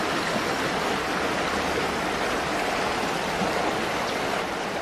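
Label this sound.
waterfall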